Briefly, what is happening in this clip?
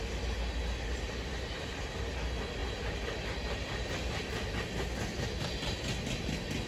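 Loaded open-top hopper cars of a rock train rolling past: a steady rumble of steel wheels on rail, with a regular clickety-clack over the rail joints.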